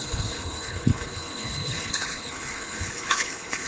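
Steady hiss with a light knock about a second in and a few small clicks and rustles near the end as the camera is moved and handled.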